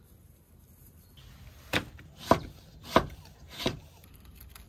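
Large kitchen knife slicing tomatoes on a wooden cutting board: four cuts about two-thirds of a second apart, each ending in a knock on the board, starting about two seconds in.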